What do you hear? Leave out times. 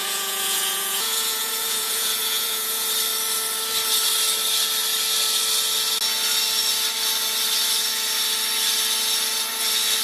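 Woodworking power tools running steadily.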